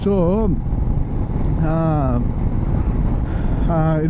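Steady wind buffeting and motorcycle road noise while riding at speed, with a man's voice speaking briefly twice, near the start and about two seconds in.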